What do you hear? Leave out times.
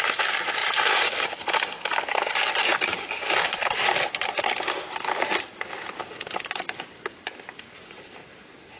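Plastic bag crinkling and rustling as flour is shaken out of it into a plastic bucket of chick feed. Later come many sharp crackles and ticks as more bag handling goes on and hands stir the dry flour and feed in the bucket.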